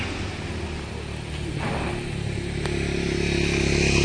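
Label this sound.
vehicle engine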